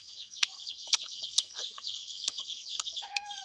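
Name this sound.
chicken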